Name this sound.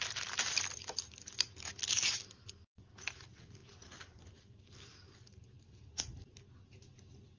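plastic wrapper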